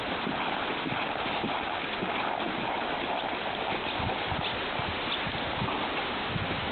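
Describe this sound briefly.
Hoofbeats of a ridden American Paint Horse mare moving over a sand arena, a steady run of dull footfalls.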